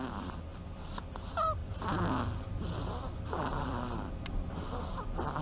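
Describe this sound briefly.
A sleeping duckling snoring.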